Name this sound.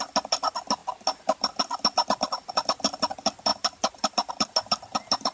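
electric motor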